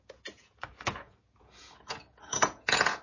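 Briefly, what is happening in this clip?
Small black plastic speaker box being handled as its lid is fitted: a run of light plastic clicks and knocks.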